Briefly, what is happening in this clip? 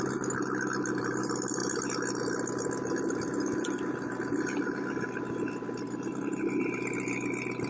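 O.S. FF-320 Pegasus four-cylinder model aircraft engine, fitted with twin CDI spark ignition and turning an 18x12 propeller, running steadily on its first tank of fuel during break-in.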